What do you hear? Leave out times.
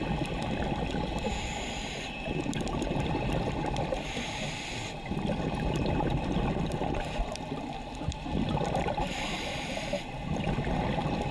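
Scuba diver breathing through a regulator underwater.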